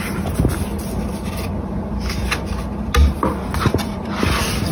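A hand rubbing and tapping lightly on the glossy cardboard pages of a board book, with a soft knock a little after three seconds in.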